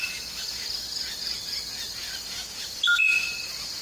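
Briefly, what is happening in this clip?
Outdoor ambience.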